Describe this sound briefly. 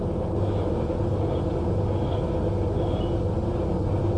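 Factory machine tools cutting metal gun parts, running with a steady drone and hum over a low rumble.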